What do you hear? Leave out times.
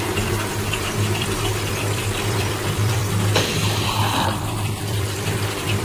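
Aquarium filter running: a steady low hum with the sound of moving water over it.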